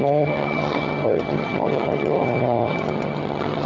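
A man's voice making a few short, unclear utterances over steady background noise of a station concourse, with a faint steady high tone that stops about three seconds in.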